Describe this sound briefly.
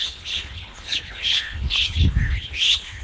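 Baby myna calling: many short chirps and squawks in rapid succession.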